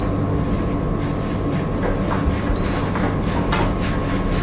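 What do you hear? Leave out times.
Three short high beeps from an induction hob's touch controls.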